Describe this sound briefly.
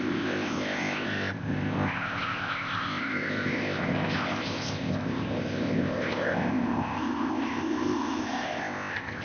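MX2-class motocross bikes racing close together, their engines revving up and dropping back again and again.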